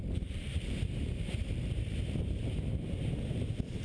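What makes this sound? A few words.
wind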